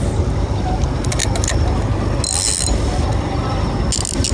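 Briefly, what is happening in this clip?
Fishing tackle being handled: scattered sharp clicks and a few short rustles as the line and spinning reel are worked, over a steady low rumble.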